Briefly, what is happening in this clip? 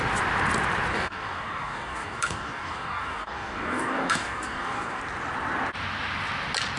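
A softball bat striking pitched balls.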